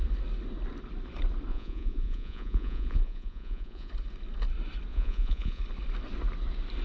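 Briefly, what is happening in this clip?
Wind buffeting the microphone of a camera riding low on a stand-up paddleboard, a loud, continuous low rumble, over water sloshing and lapping against the board in choppy sea.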